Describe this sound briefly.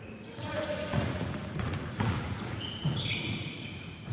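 Basketball game on a gym's hardwood court: many short, high-pitched sneaker squeaks as players cut and stop, with the ball bouncing on the dribble, all ringing in a large hall.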